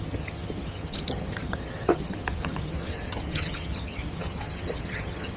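A few faint light knocks and handling sounds, the loudest about three and a half seconds in, as a ceramic tea cup is set down on a plate beside the biscuits.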